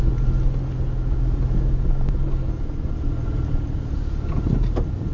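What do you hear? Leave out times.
Jeep Wrangler TJ driving slowly along a rough off-road track, heard from inside the cab: a steady low engine drone over tyre and road rumble.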